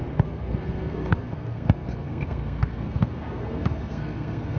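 Basketball dribbled on a hard court, a sharp bounce about twice a second, over steady background noise.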